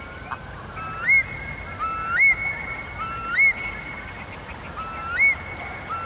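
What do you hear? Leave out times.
A flock of birds calling in a field recording.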